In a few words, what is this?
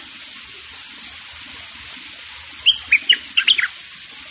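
bulbul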